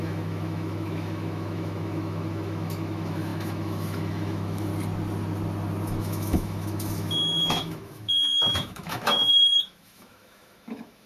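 Microwave oven running with a steady hum, a click shortly before it shuts off about seven and a half seconds in, then three short high end-of-cycle beeps about a second apart.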